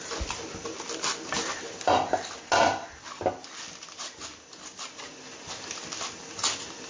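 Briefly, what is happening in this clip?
Handheld vegetable peeler shaving a cabbage head into fine shreds over a plastic tray.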